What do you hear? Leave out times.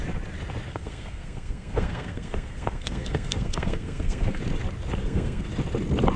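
Wind buffeting the microphone of a camera riding on a 2018 Specialized Kenevo electric mountain bike, over a steady rumble of tyres on a dirt and gravel trail. Frequent short knocks and rattles come from the bike jolting over bumps.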